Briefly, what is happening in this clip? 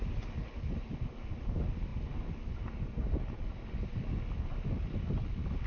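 Wind buffeting the microphone of a handlebar- or helmet-mounted camera on a mountain bike riding a dirt singletrack, over a low rumble of knobby tyres on dirt and a few sharp clicks and rattles from the bike.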